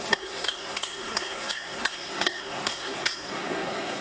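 A small ceramic bowl knocked again and again against the wok, about three sharp ringing knocks a second, as the chopped aromatics are shaken out into hot oil. A steady sizzle runs underneath.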